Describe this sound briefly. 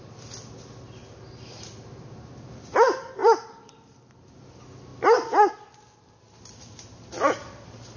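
Weimaraner barking in alarm at an unfamiliar foil balloon.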